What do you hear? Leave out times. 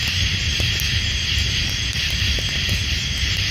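Night ambience: a steady insect chorus of the cricket kind over a low rumble, with scattered sharp clicks.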